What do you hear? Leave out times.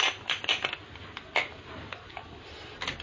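Sharp plastic clicks and light knocks from small kitchen containers being handled, a spice container and its lid.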